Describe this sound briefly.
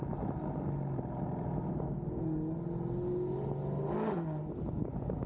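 Chrysler 300's 6.4-litre HEMI V8 breathing through long-tube headers and a Corsa exhaust, heard from behind the car while driving. The engine note rises and falls through a few short pulls.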